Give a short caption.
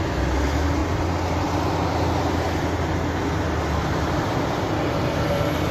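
Heavy-haul truck convoy on a wet road: a steady low diesel engine hum with tyre noise from the wet road surface.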